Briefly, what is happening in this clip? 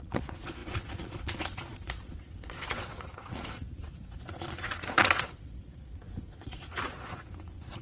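Pages of a spiral-bound paper notebook being turned and handled, rustling and sliding in several separate strokes.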